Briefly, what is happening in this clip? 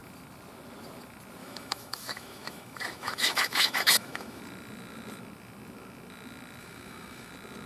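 Deer leg bone being ground back and forth on an abrasive stone to flatten it into blank stock for points: fast, even rasping strokes.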